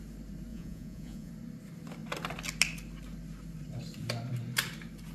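A few sharp clicks and rustles of handling, in two clusters about halfway through and near the end, over a low steady hum.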